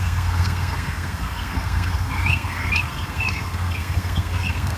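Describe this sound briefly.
A ridden horse moving around a soft dirt arena, its hoofbeats faint under a low steady rumble.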